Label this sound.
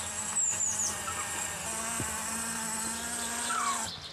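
electric motor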